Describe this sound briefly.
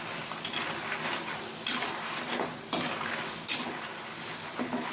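Metal spatula stirring and turning dried crackers in a wok of frying oil over a medium flame.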